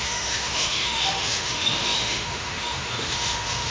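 Outdoor background ambience: an even hiss with a few short, faint bird-like chirps and a thin steady hum throughout.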